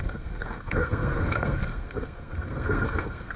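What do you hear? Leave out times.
Paddle strokes and river water splashing and lapping against the bow of a small paddled craft.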